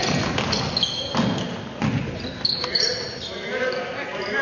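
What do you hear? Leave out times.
Basketball game in a gym: the ball bouncing on the hardwood floor among spectators' voices.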